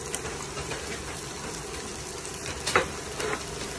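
Chicken and shrimp paste sizzling and crackling in a wok as a bowl of cooked rice is tipped in, with a louder sharp knock about three seconds in.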